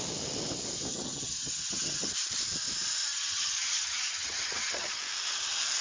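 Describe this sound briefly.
Zip-line trolley running along the steel cable, with wind buffeting the microphone: a continuous high whirring hiss over a rumble.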